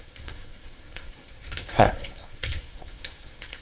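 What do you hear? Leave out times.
Typing on a computer keyboard: an irregular run of key clicks as a short phrase is typed.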